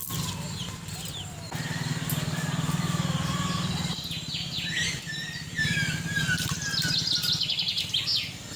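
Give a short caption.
Birds chirping and calling on and off, with scattered clicks and knocks.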